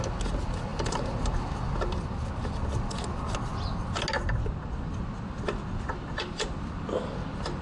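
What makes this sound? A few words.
ratchet wrench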